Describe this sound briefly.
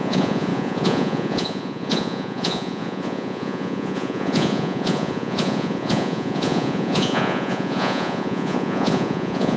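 Wiedemann Motorum 2044 CNC turret punch press punching holes in sheet metal.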